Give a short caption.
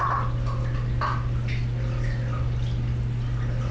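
Reef aquarium pumps humming steadily.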